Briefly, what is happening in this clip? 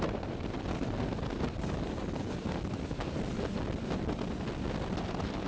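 Wind buffeting the microphone out of the window of a moving ALn 663 diesel railcar, over the steady running rumble of the train on the track.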